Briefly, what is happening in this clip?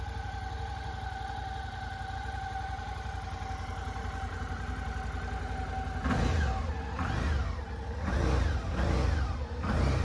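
Suzuki V-Strom 650's 645 cc V-twin engine idling steadily.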